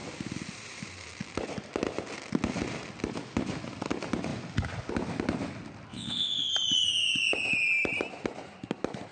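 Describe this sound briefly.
Fireworks going off in rapid succession, a steady run of bangs and crackling bursts. Four descending whistles from whistling effects rise above it.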